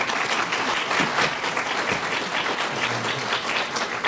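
An audience applauding, many hands clapping together without a break.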